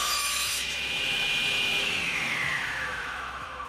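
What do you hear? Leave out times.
SIP 01332 10-inch cast iron table saw comes up to speed at once with a steady high whine, its blade tilted for a mitre cut.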